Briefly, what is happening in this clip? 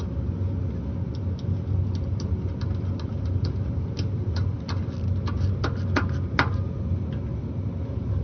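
Scattered small metallic clicks and ticks of a screwdriver and blower-motor parts being handled and fastened as a squirrel-cage blower is reassembled.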